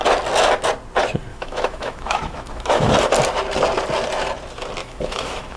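Clear plastic blister packaging of an action-figure box crinkling and clicking as it is handled, in a run of irregular rustles and sharp clicks.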